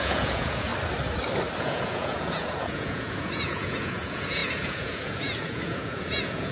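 Sea surf washing steadily on a rocky shore, with seabirds giving several short, high calls over it.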